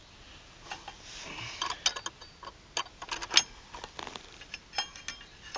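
Light, irregular metallic clicks and taps as a motorcycle's front brake caliper and its bolts are handled and fitted over the brake disc.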